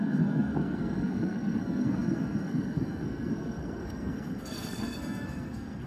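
A low-floor tram passing along its track, with a steady low rumble of wheels on rails that is loudest at first and eases as the tram moves off. A brief high-pitched tone sounds about four and a half seconds in.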